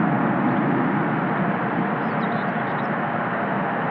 Emmerthal, Germany NUCLEAR POWER PLANT (Grohnde) - SOUND RECORDINGS OF NUCLEAR POWER PLANT (Grohnde)
A sound recordings of the Power Plant from the right side of the Weser river. A distance from my location to the Power Plant was around 500m. I used a narrow band microphone for recordings where the microphone is pointing at. Some birds were flying around me, which are also hearable inside the recording.
ZOOM H4n PRO Handheld Recorder
AT 897 Microphone
Niedersachsen, Deutschland, 22 October, ~15:00